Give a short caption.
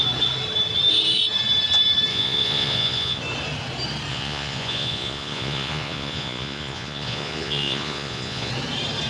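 Congested road traffic heard from a two-wheeler in the jam: engines humming throughout and vehicle horns honking again and again, some in short toots and some in longer blasts.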